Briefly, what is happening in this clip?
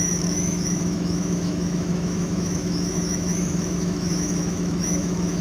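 SM42 diesel shunting locomotive's engine running steadily as it crawls along.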